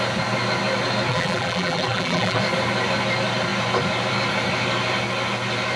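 Steady vehicle engine drone with road noise, heard from inside a vehicle driving slowly on a rough dirt road.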